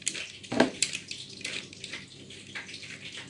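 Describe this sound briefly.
Small flour-dusted fish being shaken in a metal mesh vegetable strainer to coat them: a repeated soft swishing and rustling.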